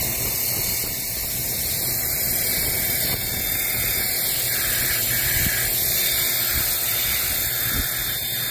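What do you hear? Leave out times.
Worx 40V Hydroshot battery-powered pressure washer spraying a jet of water onto a solar panel's glass.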